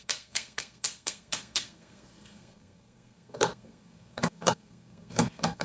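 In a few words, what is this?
leather cutting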